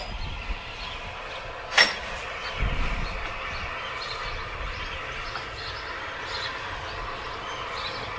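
Bulleid Battle of Britain class three-cylinder steam locomotive working steadily toward the listener, still distant and faint, with small bird chirps over it. Two sharp clicks stand out, one at the very start and one about one and a half seconds in, and a brief low rumble follows about two and a half seconds in.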